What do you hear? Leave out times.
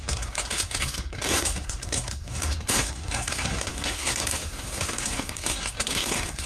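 Plastic mailer bag crinkling as it is handled and opened.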